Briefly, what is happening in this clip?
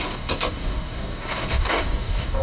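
Scissors cutting heavy cotton duck fabric: a series of short, irregular snips and the stiff cloth rustling as the blades close along the cut.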